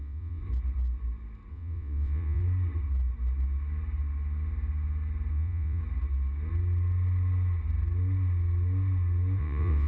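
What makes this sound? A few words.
rally car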